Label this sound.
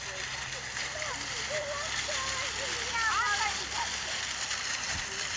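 fountain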